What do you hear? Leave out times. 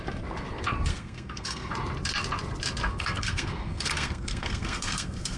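Light metal clinks and rattles of stainless sailboat rigging hardware (shackles, pins and the wire forestay) being handled and worked with pliers at the bow fitting.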